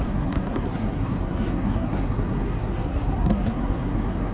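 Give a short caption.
Scattered computer keyboard key clicks over a steady low background rumble and hum.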